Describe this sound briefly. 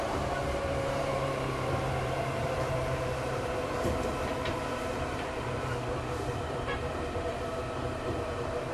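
Seibu 2000 series electric train running, its armature-chopper traction equipment and motors whining in several tones that slowly fall in pitch as the train slows, over a steady rumble from the wheels and track with an occasional knock.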